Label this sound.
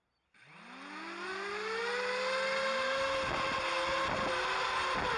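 quadcopter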